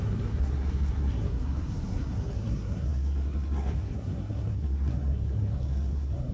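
Open-air ambience: insects chirping in a fast, even high pulse over a steady low rumble, with a faint tap about three and a half seconds in.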